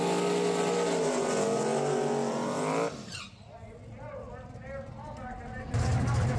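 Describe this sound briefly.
Drag race car engine running loud and revving.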